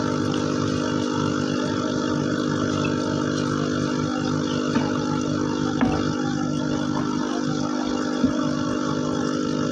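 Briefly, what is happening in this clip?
Aquarium air pump humming steadily, with the faint fizz of air bubbling from the airstone.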